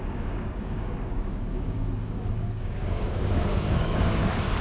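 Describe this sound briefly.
Steady rolling noise of bicycle tyres with wind on the microphone.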